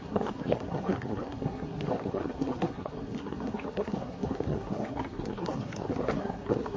Boiling Soup
A delicious red Thai noodle soup with veggies and tofu
soup, bubbles, cooking, kitchen, hot, boiling, pot